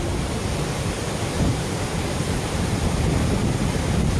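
A large river waterfall crashing down over rock ledges: a steady rushing noise with a heavy low rumble.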